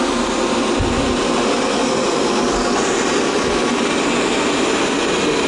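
Xiaomi robot vacuum cleaner running with a steady, even whir from its suction fan as it drives across the floor.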